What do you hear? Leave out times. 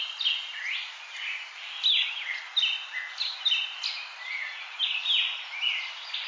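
Several songbirds singing and chirping: quick high chirps, fast trills and a repeated falling whistled note.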